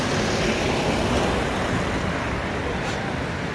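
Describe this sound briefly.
Street traffic noise, steady and low.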